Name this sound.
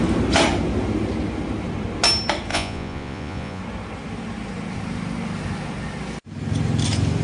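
metal clinks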